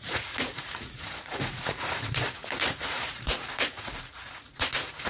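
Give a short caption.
Plastic bubble wrap being popped by hand: sharp, irregularly spaced pops amid plastic crinkling.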